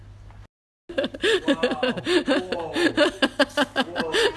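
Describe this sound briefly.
A woman laughing hard in a long run of rapid giggles.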